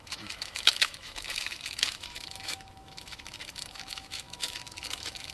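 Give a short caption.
Hands working on the boost controller's vacuum hoses and fittings.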